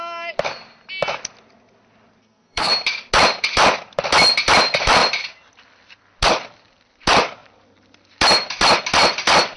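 Handgun shots fired in quick strings: about eight rapid shots starting about two and a half seconds in, two single shots, then another fast string near the end. A metallic ringing carries over the strings, typical of steel targets being hit.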